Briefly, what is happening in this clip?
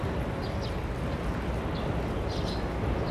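Outdoor ambience: a steady low rumble with short, high chirps now and then.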